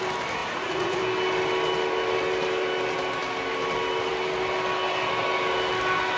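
O scale model trains running on three-rail track: a steady whine of locomotive motors with the rumble of wheels on the rails, a little louder from about half a second in.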